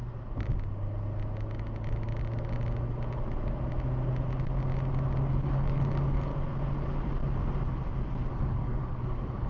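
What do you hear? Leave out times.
A car being driven, heard from inside the cabin: a steady low drone of engine and road noise with a low engine tone running under it.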